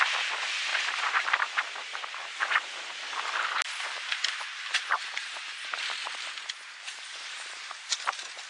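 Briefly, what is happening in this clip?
Wind blowing through pine trees and scrub, a steady hiss of needles and branches rustling that swells and eases in gusts, with many small crackles and ticks.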